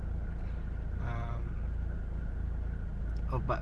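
Steady low rumble of a car engine idling, heard from inside the cabin.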